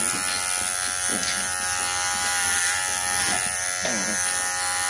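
Electric dog grooming clippers running with a steady buzz while shaving the hair under a four-week-old poodle puppy's chin.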